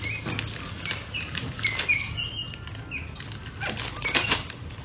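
Crinkling and crackling of plastic gift wrapping as a capuchin monkey tears at a wrapped toy, with a few short high chirps mixed in.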